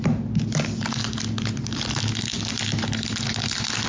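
Wrapper of a Topps Heritage baseball card pack crinkling and tearing as it is opened by hand. The crackle grows busier and louder from about halfway through.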